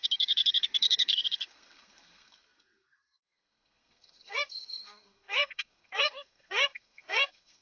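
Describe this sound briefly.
A run of different water birds' calls.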